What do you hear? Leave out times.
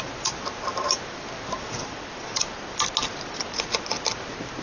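Small metal parts clicking and tapping as a model piston and connecting rod are handled and fitted.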